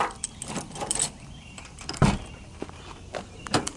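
Car door being unlocked with a key and opened: small clicks and rattles of the key in the lock, a loud clunk a little over two seconds in, and a smaller knock near the end.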